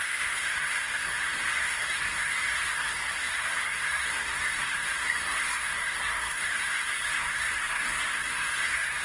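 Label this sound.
wind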